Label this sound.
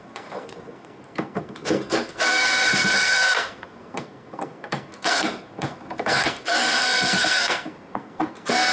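electric screwdriver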